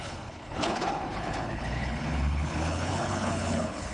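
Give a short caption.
Automated side-loading garbage trucks dumping carts: the diesel engine revs up each cycle to drive the hydraulic arm, with a rising hydraulic whine as the arm lifts, and loud bangs as carts are slammed against the hopper to shake the trash out.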